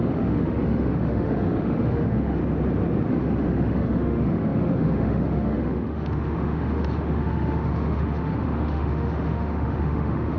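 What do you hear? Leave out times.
Airbus A320 cabin noise in flight: the steady, loud roar of the jet engines and rushing air, heard from a window seat over the wing.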